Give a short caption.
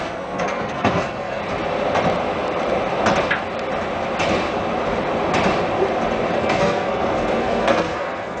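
KiHa 261 series diesel express train running at speed, heard from inside its lead car: a steady running rumble and engine drone.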